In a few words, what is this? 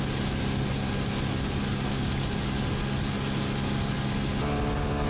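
boat motor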